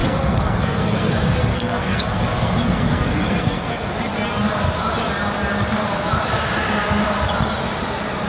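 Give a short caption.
Basketballs bouncing on a hardwood court during warm-ups, with a few sharp bangs.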